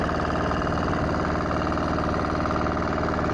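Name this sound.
boat engine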